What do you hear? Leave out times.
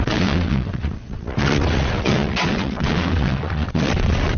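Artillery guns firing.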